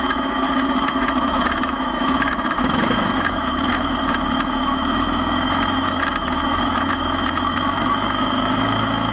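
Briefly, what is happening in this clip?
ATV engine running steadily at low trail speed.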